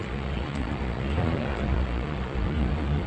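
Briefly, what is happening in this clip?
Steady outdoor background noise: a low rumble under an even hiss.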